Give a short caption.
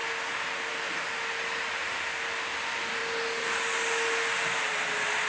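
Arge ceiling fan running: a steady electric-motor hum under an even rush of moving air.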